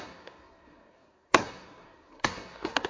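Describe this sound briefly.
Aerial firework shells bursting overhead one after another, each a sharp bang with a decaying rumble, some alone and some run together in quick volleys of reports.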